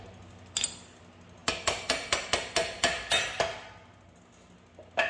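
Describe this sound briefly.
Hammer striking metal at a mini bike's rear axle and sprocket hub: scattered sharp blows.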